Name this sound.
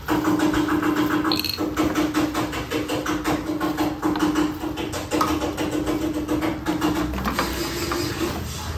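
hum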